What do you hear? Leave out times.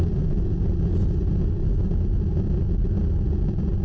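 A low, steady droning rumble that slowly fades out.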